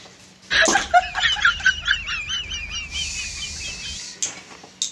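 A bird's rapid run of wavering chirps, lasting about three seconds, opening with a sharp knock about a second in, with a hiss joining near the end.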